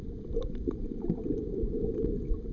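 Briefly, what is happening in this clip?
Muffled underwater sound picked up by a waterproof camera submerged in shallow sea.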